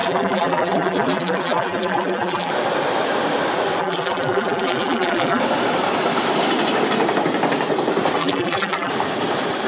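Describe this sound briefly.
Freight train passing close by at speed.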